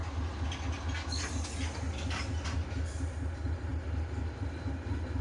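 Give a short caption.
TGM4B diesel-hydraulic shunting locomotive running with a steady low engine drone as it hauls a slow string of grain hopper wagons.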